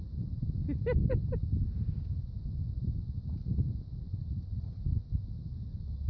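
Low, uneven rumble of wind on the microphone and rustling spruce branches outdoors, with a short four-note laugh about half a second in.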